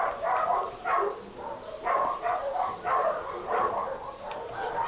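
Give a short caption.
Dog whining and yipping over and over, in short calls.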